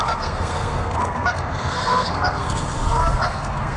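Geese honking, a run of short calls a few times each second, over a steady low rumble.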